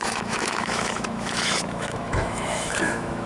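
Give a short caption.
Plastic MC4 solar-cable connectors and inline fuse holders being handled: scattered sharp clicks and short knocks as the connectors are pulled apart and pushed together, with cable rustling and scraping. A steady low hum runs underneath.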